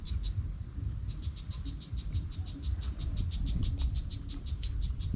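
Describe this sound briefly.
Insects chirping.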